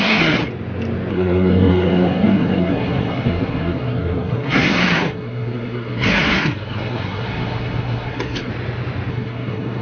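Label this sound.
sewing machine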